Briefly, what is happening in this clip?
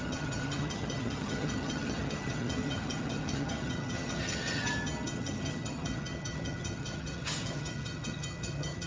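Railroad crossing's mechanical bells, a Griswold and a Safetran, ringing nonstop.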